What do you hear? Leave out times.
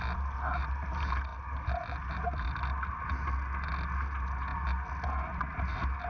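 Wind buffeting the boat-mounted camera's microphone over water rushing along the hull of a Mach 2 Moth sailing dinghy under way.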